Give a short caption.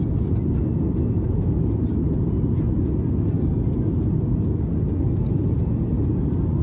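Steady low rumble of a jet airliner's cabin noise in flight, the engines and rushing air heard from inside the cabin.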